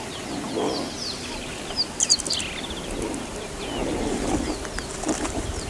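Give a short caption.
Bushveld birdsong.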